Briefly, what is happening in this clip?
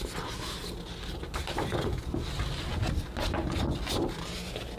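A folded sheet of paper being handled and unfolded.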